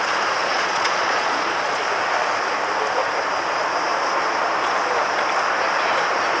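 Steady background noise: an even hiss with a steady high-pitched band above it and a few faint ticks, and a brief louder sound near the end.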